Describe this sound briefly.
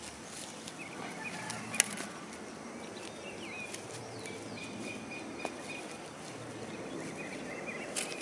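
Birds chirping and calling in short bursts over an outdoor background.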